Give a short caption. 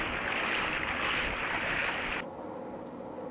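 Running noise of a moving passenger train heard from inside.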